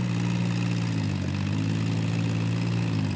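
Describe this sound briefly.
Powertrac Euro tractor's diesel engine under load, revving up and down over and over as the tractor works through deep, loose earth.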